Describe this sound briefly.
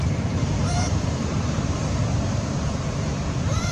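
A steady low rumble.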